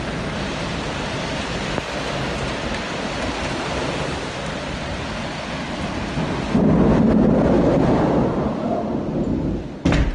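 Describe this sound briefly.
Heavy rain pouring steadily in a thunderstorm.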